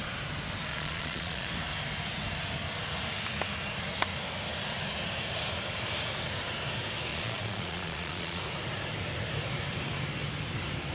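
Boeing 737-800 jet engines running at idle while the airliner taxis: a steady low rumble with a hiss above it, growing a little louder in the second half.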